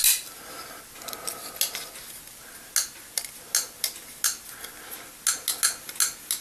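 Titanium framelock flipper knife (Sharp By Design Mini Evo) being flipped open and closed, giving about a dozen sharp metallic clicks, several in quick pairs. The detent clicks twice on each flip, the loudest detent the owner has ever heard, hard to break, and he suspects the knife may be defective.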